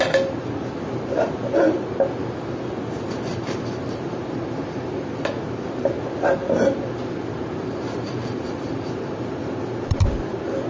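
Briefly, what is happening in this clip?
Dishes and utensils being handled.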